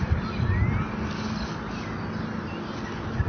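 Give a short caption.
Outdoor ambience.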